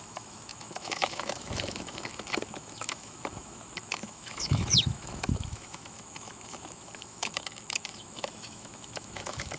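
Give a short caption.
Birds feeding on scattered seed: irregular light pecking taps and scuffling, with a few short high chirps and occasional soft thuds, over a steady high-pitched hiss.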